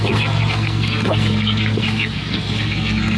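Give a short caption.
Flock of chickens clucking and chattering, many short calls overlapping, over a steady low hum.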